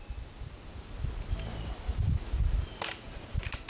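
Crosman F4 .177 Nitro Piston break-barrel air rifle firing one shot about three seconds in, followed less than a second later by a quick cluster of two or three sharp clicks.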